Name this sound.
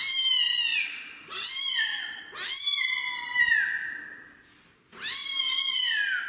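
kitten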